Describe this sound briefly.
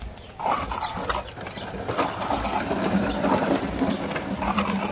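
A plastering trowel scraping and slapping wet plaster onto a house wall in short, repeated strokes.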